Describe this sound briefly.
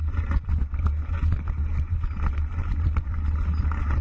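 Mercedes-Benz Viano van driving over a rough, rutted dirt track, heard from inside the cabin: a steady low rumble of engine and running gear, with frequent knocks and rattles as the van jolts over bumps.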